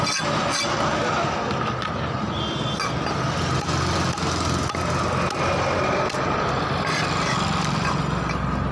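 A heavy cleaver knocking onto a wooden log chopping block as fish is cut, in irregular sharp strikes about every half second to a second, over a steady background din.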